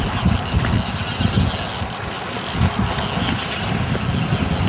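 Fly reel's click-and-pawl drag ratcheting while a hooked barbel is played on the line, with wind buffeting the microphone in low gusty thumps.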